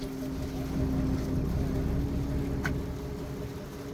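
Fishing boat's engine running steadily with a low hum, and a single sharp click about two and a half seconds in.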